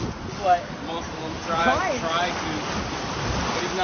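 Steady rushing of sea wind on the microphone and surf, growing stronger near the end, with short bits of indistinct talk about half a second in and around two seconds in.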